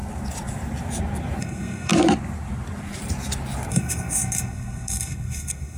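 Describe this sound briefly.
Scissors and crochet yarn being handled: soft rustling and light clicks.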